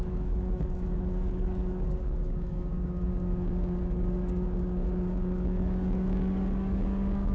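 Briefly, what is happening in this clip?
Ferrari F355 Challenge's 3.5-litre V8 heard from inside the cabin, driven hard on track.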